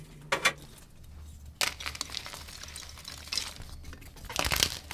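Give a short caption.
Chunks of dyed gym chalk (magnesium carbonate) being crushed and crumbled.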